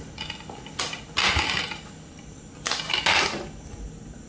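Plastic Blu-ray case being handled and opened, with faint clicks and rustling of the plastic. There are two short bursts, one about a second in and another about three seconds in.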